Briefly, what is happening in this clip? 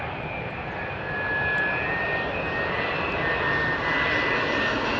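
Airbus A330-900neo airliner on final approach with its Rolls-Royce Trent 7000 turbofans at landing power.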